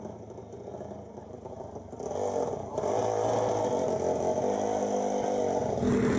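Four-stroke drag-racing motorcycle engine running and revving. It gets louder about two and a half seconds in and louder again near the end.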